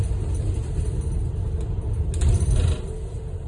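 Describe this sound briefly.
Steady low road and engine rumble inside a bus cruising on an expressway.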